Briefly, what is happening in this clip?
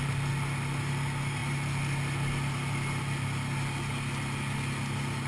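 Quad bike (ATV) engine running steadily while riding along a dirt track.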